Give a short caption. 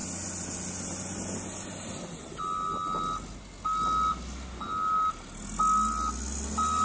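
Caterpillar 950 wheel loader's diesel engine running and revving up and down as the machine works.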